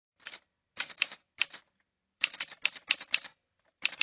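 Typewriter keystrokes: a few scattered key strikes, then a quicker run of about eight strikes a little over halfway through.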